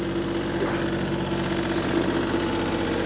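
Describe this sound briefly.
Tractor engine running steadily at an even speed.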